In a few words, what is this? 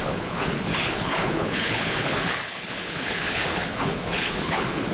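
packing machine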